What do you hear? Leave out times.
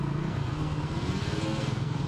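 Enduro motorcycle engines running, their pitch rising and falling as they are revved, with voices in the background.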